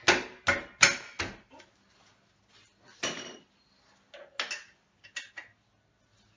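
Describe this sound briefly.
Sparse metallic clicks and knocks of a motorcycle rear wheel axle being worked back through the swingarm and wheel hub.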